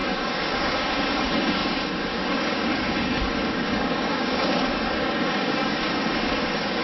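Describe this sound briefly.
Shallow seawater swishing and washing around the legs of someone wading, under a faint steady drone.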